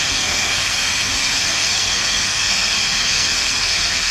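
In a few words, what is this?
steam locomotive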